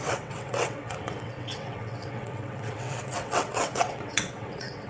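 Hand vegetable peeler scraping the skin off a bottle gourd in several short strokes at irregular intervals.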